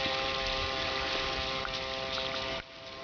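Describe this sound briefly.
Electric motor of an RC model runabout (Kyosho AP-29 type) whining steadily as the boat runs at speed, its pitch drifting slightly.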